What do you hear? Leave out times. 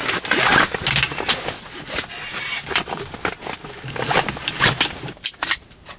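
Camping gear being handled: rustling of a bag and fabric, with scattered sharp clicks, knocks and clinks of metal tent poles being fitted together.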